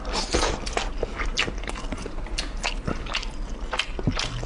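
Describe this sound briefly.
Crispy fried food being bitten and chewed.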